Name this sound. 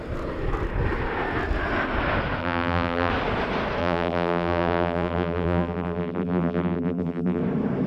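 jet aircraft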